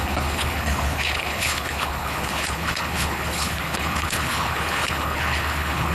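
Steady low outdoor background hum, with a scattered handful of short sharp ticks, the loudest a little after three and a half seconds in.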